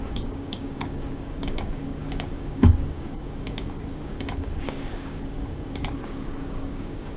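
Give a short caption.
Computer mouse clicking irregularly, about a dozen faint clicks, over a low steady hum.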